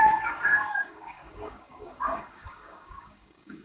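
Short high-pitched whining cries, bunched in the first second and coming again briefly about two seconds in.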